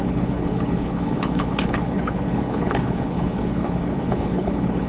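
Keys of an HP Omen Sequencer mechanical keyboard with optical-mechanical blue switches being pressed one at a time: a few faint, separate clicks at irregular intervals, with a pair close together near the end.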